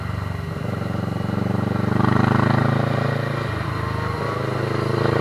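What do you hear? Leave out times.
Kawasaki ER-6n's parallel-twin engine under way, its revs repeatedly rising and dropping with throttle and gear changes.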